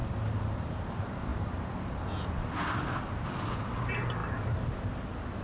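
Low steady hum of a car engine idling, heard from the car, with a brief rustle about two and a half seconds in.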